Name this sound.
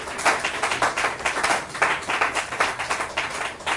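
applause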